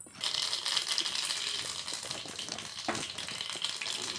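Mustard seeds and urad dal hitting hot oil in a pan: sizzling starts suddenly about half a second in and goes on steadily with fine crackling as the mustard seeds begin to splutter for the tempering.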